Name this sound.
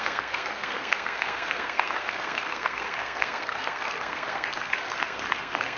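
audience applause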